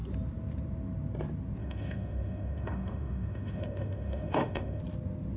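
Handling of stationery on a desk: a few small clicks and taps, with one sharp click about two-thirds of the way through followed by a lighter one.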